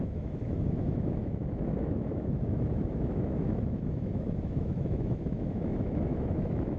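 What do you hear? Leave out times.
Wind rushing and buffeting over the action camera's microphone in flight, a loud, steady, low rumbling noise with no clear engine note.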